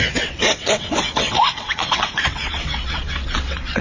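A hand mixing rice and dal on a steel plate, making a quick run of wet clicks and scrapes. A low hum comes in about halfway.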